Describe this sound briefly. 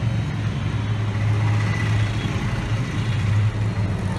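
A steady low mechanical hum under a constant background rush of noise, with no breaks or sudden sounds.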